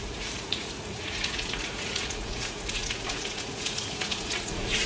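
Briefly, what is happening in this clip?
Shallots, mustard and fennel seeds, curry leaves and dried red chillies frying in hot oil in a nonstick pan: a steady sizzle with small scattered pops as a silicone spatula stirs them.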